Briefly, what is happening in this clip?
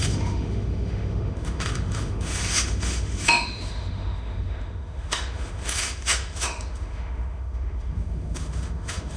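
Knife slicing through a red onion, cut after cut. Each stroke gives a short crisp crunch, and a few end in a brief metallic click as the blade meets the steel plate beneath.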